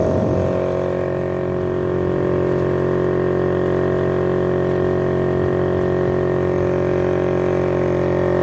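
Small engine of a plastic-drum outrigger boat running steadily at constant speed while under way.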